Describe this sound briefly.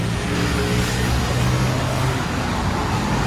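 Steady city road traffic: cars and buses passing, a continuous mix of tyre noise and engines.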